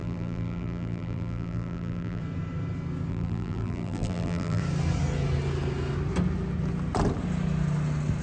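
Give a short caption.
Diesel engine of a 2005 International 4300 box truck idling steadily.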